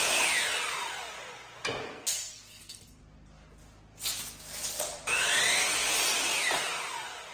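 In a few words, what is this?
miter saw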